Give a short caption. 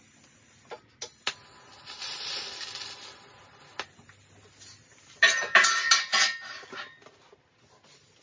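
Electric arc welding of a steel chain link onto an axe head.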